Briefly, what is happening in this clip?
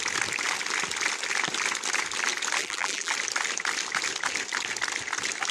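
Crowd applauding.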